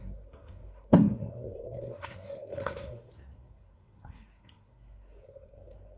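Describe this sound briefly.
Close-miked eating: soft chewing, lip smacks and small clicks of food being taken by hand and chewed.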